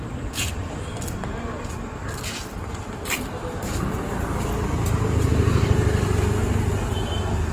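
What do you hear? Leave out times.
Road traffic passing.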